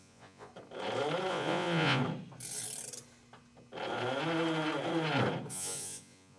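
Garrett TFE731-4 turbofan being turned over by hand, giving a loud mechanical noise whose pitch rises and falls with each stroke, in strokes every couple of seconds with short rasps between them. The noise is the sign of a faulty fuel control, where it was later traced.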